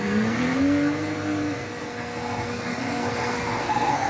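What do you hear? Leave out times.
Drift car engine revving hard and easing off over and over, its pitch rising and falling.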